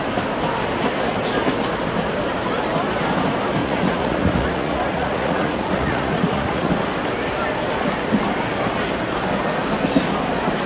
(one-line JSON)
{"title": "Zürich, Bellevue, Schweiz - Umzug", "date": "2005-04-18 17:29:00", "description": "Die Zünfte treffen bei dem Sechseläuteplatz ein. Volk, Blechmusik, Trommel\nSechseläuten ist ein Feuerbrauch und Frühlingsfest in Zürich, das jährlich Mitte oder Ende April stattfindet. Im Mittelpunkt des Feuerbrauchs steht der Böögg, ein mit Holzwolle und Knallkörpern gefüllter künstlicher Schneemann, der den Winter symbolisiert.", "latitude": "47.37", "longitude": "8.55", "altitude": "409", "timezone": "Europe/Zurich"}